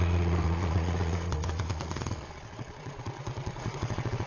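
Mini bike engine running steadily, then about two seconds in the revs drop off to a slower, pulsing chug as the throttle is eased.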